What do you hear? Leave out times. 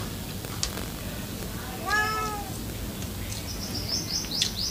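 An animal call.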